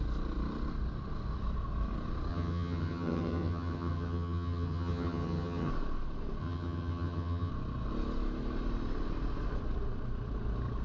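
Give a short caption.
Husqvarna FE450 single-cylinder four-stroke dirt bike engine running under way, revving up and easing off several times as the throttle and gears change, with wind buffeting the microphone.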